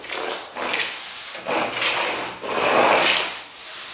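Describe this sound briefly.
Wool paint roller loaded with wet paint, pushed up and down over a sanded skim-coated wall.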